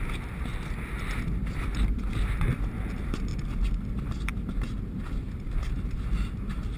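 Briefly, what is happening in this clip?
Wind buffeting a rider's head-mounted camera microphone as a horse canters across grass, with the muffled thud of its hooves and tack underneath.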